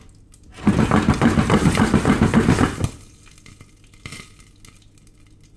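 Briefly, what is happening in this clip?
Popcorn popping in a lidded stainless-steel pot on a glass hob: scattered sharp pops.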